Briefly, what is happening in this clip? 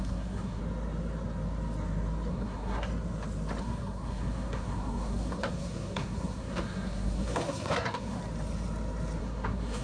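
JCB backhoe loader's diesel engine running steadily under load while the backhoe bucket digs into earth and roots. Irregular sharp knocks and scrapes from the bucket break in now and then.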